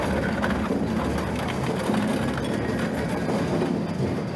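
Industrial twin-shaft shredder grinding scrap metal: a steady heavy rumble with a dense clatter of metal pieces being torn and knocked about.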